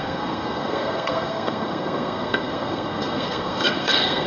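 A few separate sharp clicks and clinks of metal parts and tools being handled during engine assembly, with two close together near the end.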